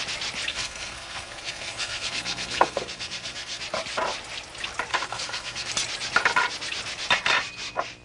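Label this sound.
scratching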